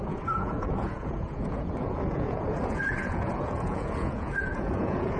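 Vehicle driving slowly on a sandy dirt track: steady low rumble of tyres and wind buffeting the microphone, with a single thump about a second in and three short high chirps.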